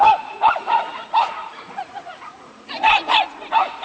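A dog barking in short, sharp barks: a quick run of five or so, a pause of about a second and a half, then another quick run.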